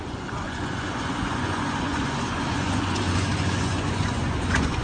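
A car driving past, its engine and tyre noise growing gradually louder.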